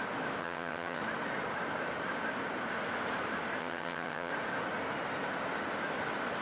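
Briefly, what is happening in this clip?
Outdoor ambience of a steady rushing noise with many brief, high-pitched bird chirps scattered through it.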